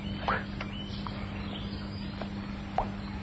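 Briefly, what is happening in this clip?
A couple breathing heavily while kissing, in several short breathy gasps at irregular spacing over a steady low hum.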